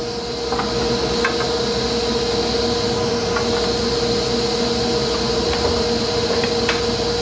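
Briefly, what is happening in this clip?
Table saw running with a steady whine, ripping wooden boards lengthwise along the fence.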